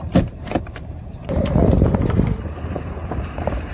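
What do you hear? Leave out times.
Inside a pickup truck's cab in four-wheel drive, crawling over a rough gravel and rock track.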